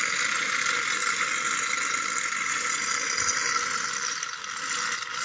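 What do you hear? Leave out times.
Aerosol can of shaving foam spraying into a plastic bucket.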